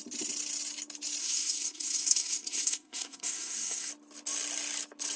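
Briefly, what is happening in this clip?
Hand sanding.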